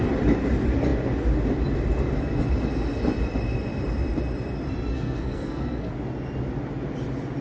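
An NYC Subway 5 train of R142 cars runs along the platform. Its wheels and cars make a steady, dense rumble that slowly fades as the train moves on, with a faint high whine above it.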